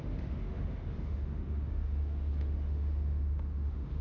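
A low, steady outdoor rumble, with a couple of faint clicks.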